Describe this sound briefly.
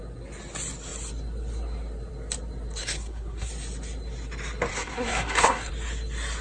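Sketchbook pages being handled and turned: paper rustling and sliding in three main stretches, with a few soft clicks. A steady low hum runs underneath.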